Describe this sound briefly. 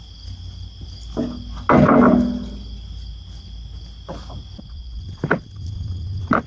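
Freshly sawn hemlock boards and stickers being stacked.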